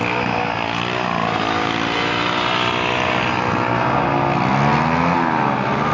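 Several motorcycle engines running and revving together in dense rally traffic, their pitches rising and falling against each other. A steady high tone sounds for about a second near the end.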